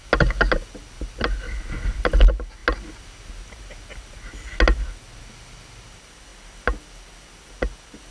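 Irregular sharp knocks and thumps over a low rumble, the loudest about two seconds in and another strong one about four and a half seconds in, then two single knocks near the end.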